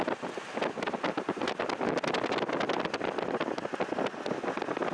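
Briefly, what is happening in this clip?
Wind buffeting the microphone over steady road noise from a car being driven, the gusts coming as irregular thumps and rushes.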